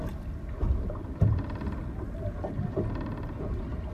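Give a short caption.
Wind and water noise aboard a boat: a steady low rush of wind on the microphone, broken by several short low thumps.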